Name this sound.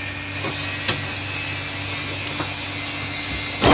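kitchen items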